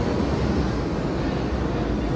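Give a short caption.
Steady heavy rumble of a gyratory crusher and dump trucks at an iron ore crushing plant.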